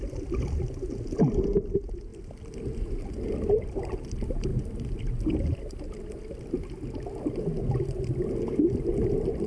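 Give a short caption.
Muffled underwater sound from a camera in its waterproof housing.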